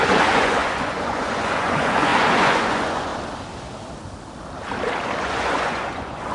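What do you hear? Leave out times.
Sea surf.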